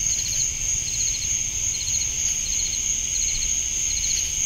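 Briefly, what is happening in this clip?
Night chorus of crickets: one high trill held steady.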